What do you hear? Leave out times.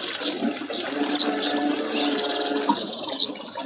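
Wild birds calling.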